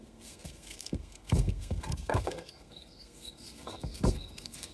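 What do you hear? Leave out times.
A small bird singing short runs of quick, high chirps, each run of four to six notes, repeated several times. Over it come irregular loud thumps and low rumbles.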